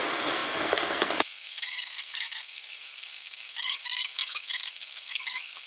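A steady hiss that cuts off suddenly about one and a half seconds in, followed by short chirping animal calls repeating in clusters, loudest around the middle.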